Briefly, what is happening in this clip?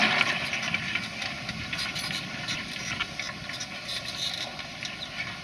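Mounted reversible mouldboard plough cutting and turning grass sod.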